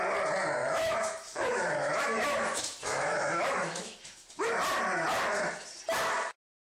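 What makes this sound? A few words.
dog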